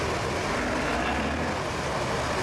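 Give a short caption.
Tatra 8x8 trial truck's diesel engine running steadily and loud under load as the truck crawls through deep mud.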